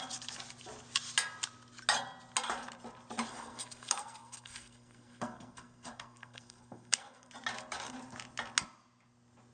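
Irregular light metallic clinks, taps and knocks from handling the heater's sheet-metal housing and the multimeter test leads, over a steady low hum. The clinks stop about eight and a half seconds in.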